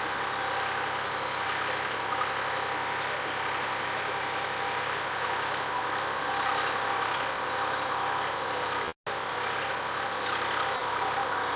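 Tractor engine running steadily under load as it pulls a two-disc hydraulic plough through dry soil. The sound cuts out for a split second about eight and a half seconds in.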